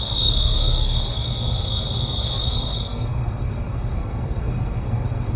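A steady high-pitched tone that stops suddenly about three seconds in, over a low steady rumble.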